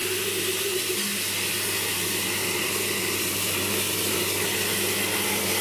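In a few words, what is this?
drill press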